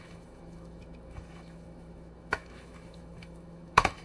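Metal kitchen tongs clicking against a mixing bowl while tossing seasoned raw meat: a light click about halfway through and a sharper double click near the end, over a faint steady hum.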